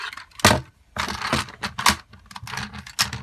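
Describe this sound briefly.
Plastic Transformers Optimus Prime toy being transformed by hand: a run of irregular clicks and clacks as its parts are snapped and swung into place.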